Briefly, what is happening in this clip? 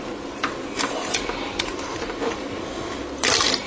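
Irregular plastic clicks, snaps and scrapes as a flexible LED strip is pried out of a ring light's black plastic housing with a screwdriver. There are about a dozen separate sharp clicks.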